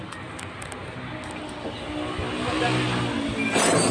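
A motor vehicle's engine note grows louder through the second half, a steady hum with a slight shift in pitch, then a short, loud burst of noise near the end.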